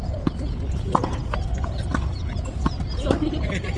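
A tennis ball struck sharply by a racket about a second in, the loudest sound, with softer knocks of balls hitting and bouncing on the hard court around it.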